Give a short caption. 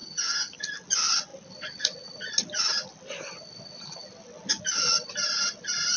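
Chicken clucking in short calls.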